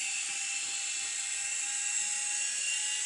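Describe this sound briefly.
Electric motor and spinning rotor of a battery-powered toy RC helicopter giving a steady high whine, like a small drill. The rotor is at speed but the helicopter stays on the ground, tilting to one side instead of lifting off.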